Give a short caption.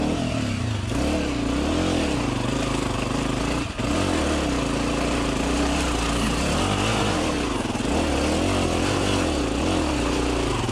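Dirt bike engine running as the bike is ridden over a rough trail, its revs rising and falling with the throttle.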